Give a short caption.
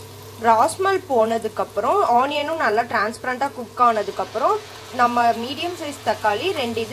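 Spatula stirring and scraping a frying onion-tomato masala in a metal pan, with a sizzle underneath.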